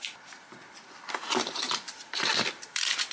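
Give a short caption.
Hands handling laptop packaging: a paper documentation envelope and cardboard tray rustling and sliding in scattered bursts.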